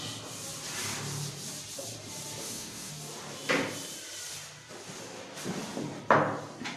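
Chalkboard eraser rubbing back and forth across a blackboard, wiping it clean, then two sharp knocks, the second louder, near the end.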